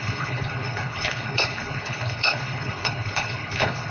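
Metal spoon clicking against a ceramic bowl while mashing raw tofu: a few sharp, irregular clicks, two of them much louder near the middle, over a faint low hum.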